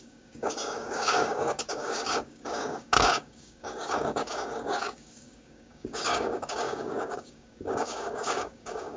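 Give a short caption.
Marker pen writing cursive letters on paper: a faint scratching in a run of short strokes with brief pauses between them, and a few light taps.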